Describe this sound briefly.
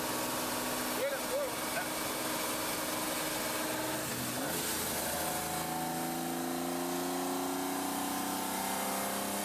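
Ferrari 250 GTO's 3.0-litre Colombo V12 heard from inside the cockpit while driving.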